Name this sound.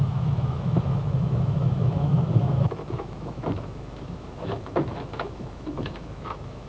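steam train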